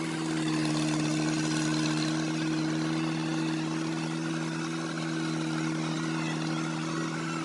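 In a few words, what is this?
tractor engine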